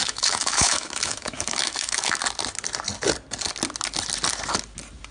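Foil wrapper of a Donruss Optic football card pack being torn open and crinkled as it is peeled off the cards, the crackling dying away about three and a half seconds in.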